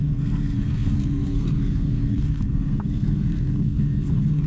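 A small outrigger fishing boat's engine running steadily, a loud even hum that holds one pitch.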